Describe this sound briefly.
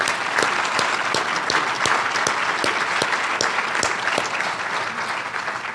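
Audience applauding.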